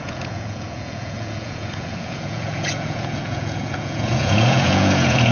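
1969 GMC 1500 pickup's cast-iron 305 cubic-inch V6 running as the truck drives slowly past, a steady low engine note that grows much louder over the last second and a half as it comes close.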